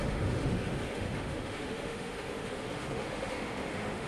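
Thunderstorm heard as a steady, low rumbling noise with a hiss over it, a little louder in the first second, with no single sharp thunderclap.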